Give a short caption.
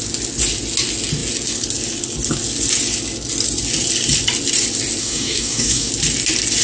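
Sausage patties sizzling in a frying pan, the hiss swelling as a silicone spatula turns and presses them.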